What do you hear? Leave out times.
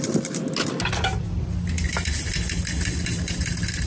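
Crushed ore being shaken in a round 60-mesh metal sieve, the grit rattling and hissing on the screen in a quick, even rhythm.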